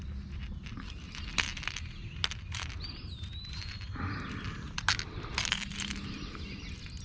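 Scattered small clicks and knocks, with a short falling whistled bird call about two and a half seconds in.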